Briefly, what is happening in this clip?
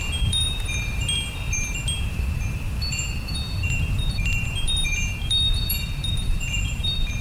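Wind chimes tinkling in many short, irregular ringing notes over a low rumble.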